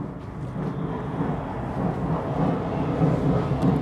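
Steady low rumble of outdoor city noise, mostly distant road traffic, coming in through a window as it is opened; it grows louder over the first two seconds or so.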